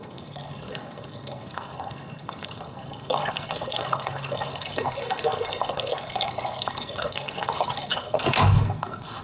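A metal lever door handle is worked over and over, clicking and rattling, and about eight seconds in there is one loud knock on the door. The handle moves without freeing the door because the latch tongue has dropped and jammed.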